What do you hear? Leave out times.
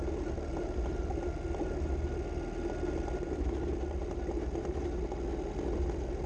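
Ural M67 motorcycle's flat-twin engine running under way on a dirt track, heard from the handlebar-mounted camera with a heavy low rumble.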